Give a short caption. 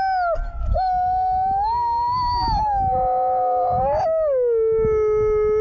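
Wolf howling close up.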